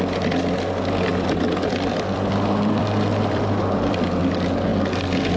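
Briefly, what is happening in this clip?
Ryobi 40V brushless electric lawn mower running while mowing.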